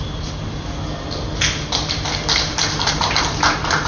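Scattered hand clapping, several people applauding with irregular, overlapping claps, starting about one and a half seconds in over a steady low hum.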